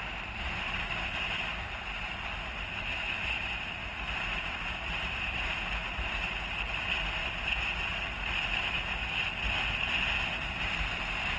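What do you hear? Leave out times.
Onboard sound of a motorcycle riding at road speed: steady wind rush over the microphone with the engine running underneath, gradually getting louder.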